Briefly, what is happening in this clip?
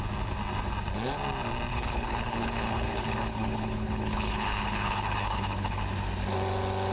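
Onboard sound of a Formula Junior single-seater's engine at racing speed, with wind noise in the open cockpit.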